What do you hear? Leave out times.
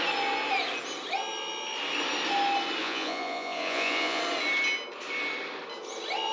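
RC articulated 6x6 dump truck being driven in short bursts under radio control: its drivetrain whines up in pitch, holds and winds down with each burst of throttle, a dozen or so times.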